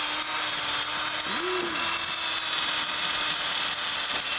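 Cordless drill running steadily, its bit grinding into the metal cover and platters of a hard drive, with a steady hum from the motor under the grinding. The bit is slow to get through, and the driller suspects a better drill bit is needed.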